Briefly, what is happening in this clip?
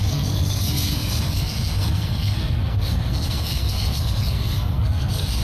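Outdoor garden ambience: a steady low rumble with faint, fluctuating high chirping in the background.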